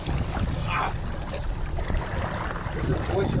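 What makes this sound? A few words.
wind and water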